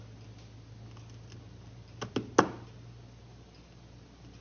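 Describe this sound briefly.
Bird beaks tapping on a window pane: a cockatiel pecking at the glass from inside, matching the tapping of a woodpecker on the outside.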